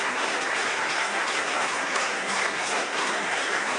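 Audience applauding, a steady dense clapping with no let-up.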